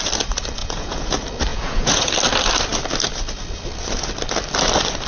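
Sheets of carbon paper and thin butter (tracing) paper rustling and crinkling as they are handled and smoothed flat, in three main bursts.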